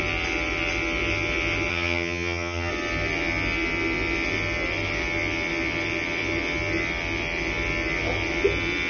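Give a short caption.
Electric hair clippers running with a steady buzz while cutting hair.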